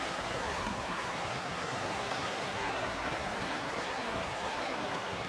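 Fast river current rushing steadily around the legs of a wading angler. It cuts off suddenly near the end.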